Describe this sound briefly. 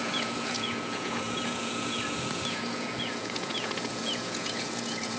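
Water from a lawn sprinkler pattering on grass as a steady hiss.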